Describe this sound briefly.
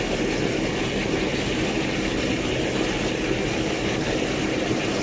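DAB E.sybox 3 hp booster pump running steadily on a test run: a constant mechanical running noise with a steady hum.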